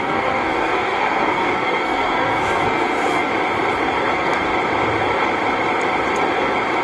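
Steady hum and hiss of background noise, with no change in level.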